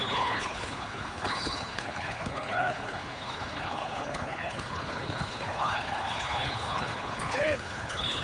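Indoor volleyball hall ambience: many short squeaks of sneakers on the sport-court floor and the smack and bounce of volleyballs, over a steady babble of players and spectators across several courts.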